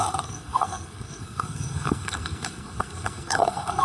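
Dry straw crackling and a thin plastic cup rattling as young monkeys handle them, in short scattered bursts, the loudest about three and a half seconds in, over a steady low rumble.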